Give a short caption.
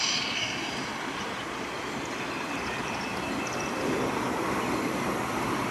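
Steady city street traffic noise from passing vehicles.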